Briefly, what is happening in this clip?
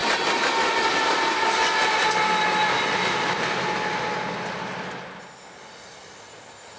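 Loaded coal hopper cars rolling past on jointed track, their wheels squealing on the rail.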